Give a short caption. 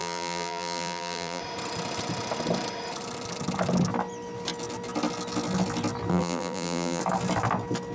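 Scattered clicks, knocks and creaks of a clamp being wound by hand to pull a bar and load a bolt, over a faint steady hum.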